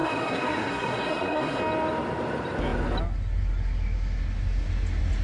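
A train horn sounding several tones at once, held for about three seconds, then cut off suddenly. A steady low rumble follows.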